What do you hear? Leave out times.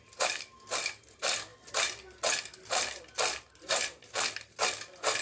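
A metal spoon stirring fried corn kernels in a stainless steel bowl.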